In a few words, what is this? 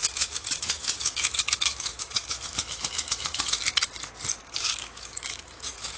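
fingernails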